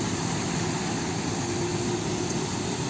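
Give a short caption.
Diesel engine of a Hino 500 series dump truck running steadily as the truck drives along a wet road.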